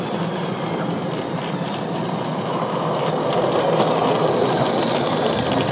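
Garden-railway model train running along the track toward the listener, a steady mechanical running sound that grows gradually louder as it approaches.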